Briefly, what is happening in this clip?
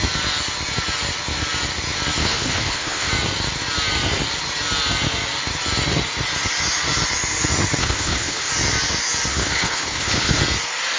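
Electric angle grinder with an abrasive disc running continuously and grinding a steel blade's edge, its whine wavering as the disc is pressed onto the metal and eased off.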